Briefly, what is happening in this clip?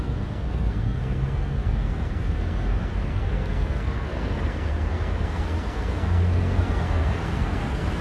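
City street traffic.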